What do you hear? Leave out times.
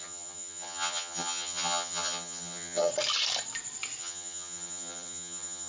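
Soaked chana dal tipped by hand into boiling water in a pressure cooker.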